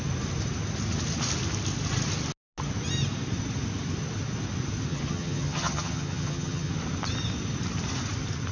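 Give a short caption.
Outdoor ambience: a steady, high-pitched insect trill over a low rumble, with faint scattered ticks and rustles.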